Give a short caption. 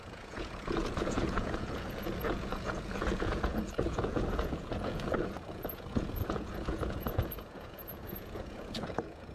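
Mountain bike running down a rough natural trail: the tyres rumble over dirt and roots, and the bike rattles and clatters over bumps.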